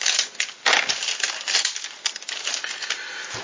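Clear plastic kit bag crinkling as a sprue of plastic model parts is pulled out of it: irregular crackles, busiest in the first two seconds and thinning out later.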